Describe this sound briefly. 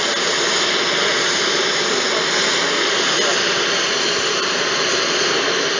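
A jet turbine running steadily: an even rushing hiss with a high whine over it.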